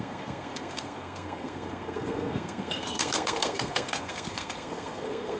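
Kelkit tepelisi pigeons cooing on a rooftop, with one pigeon taking off about two and a half seconds in: a quick run of about ten sharp wing claps and flaps lasting just over a second.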